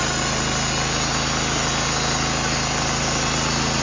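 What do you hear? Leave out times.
Wood-Mizer LT35 hydraulic band sawmill sawing through a walnut log: its engine runs steadily as the band blade cuts along the log.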